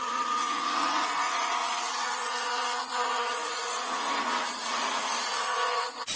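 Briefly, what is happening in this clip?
Wood lathe spinning a square wooden blank while a hand-held gouge cuts it round: a steady humming tone over the hiss of shavings being torn off.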